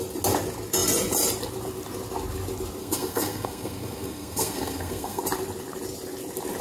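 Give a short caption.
Sugar syrup boiling steadily in an aluminium pan, with rajbhog cooking in it, over a scattering of sharp metal clinks from a steel ladle against the pans.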